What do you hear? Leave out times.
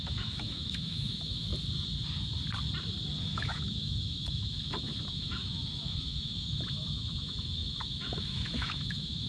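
A steady chorus of insects, a continuous high buzz, with scattered clicks and knocks over it.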